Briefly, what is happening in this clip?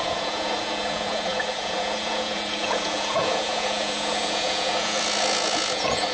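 Underwater ambience recorded among swimming bottlenose dolphins.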